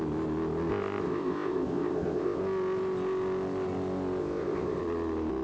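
Sport motorcycle engine running as the bike rolls slowly up a paved lane, its pitch mostly steady with small rises and dips, shifting near the end as it pulls up.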